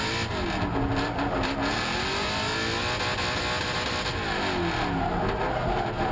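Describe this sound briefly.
Drift-built V8 Toyota Corolla's engine heard from inside the cabin, revving hard on and off through a drift, its pitch rising and falling several times.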